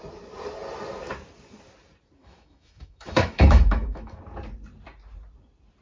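A rustle of bedclothes, then a wooden casement window knocked and pulled open around three and a half seconds in: a loud thump and several sharp knocks and rattles of the frame and latch.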